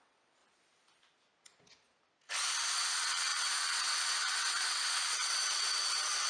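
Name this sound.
cordless drill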